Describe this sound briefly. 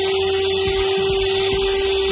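Electric hand mixer running at a steady speed: its motor gives a constant whine over the whirr of the beaters whisking thin cake batter in a metal pan.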